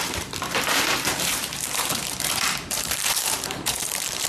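Plastic packaging crinkling and rustling as it is handled while a piece of jewelry is unpacked, loudest a little past three seconds in.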